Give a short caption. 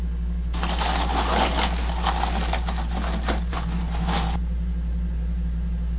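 Bagged ice cubes poured into an empty plastic Igloo ice chest, clattering and rattling against the liner and each other.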